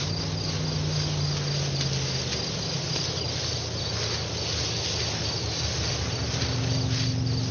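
Insects chirping in a steady, high-pitched pulsing over open-field background noise, with a low steady hum underneath that shifts pitch a few times.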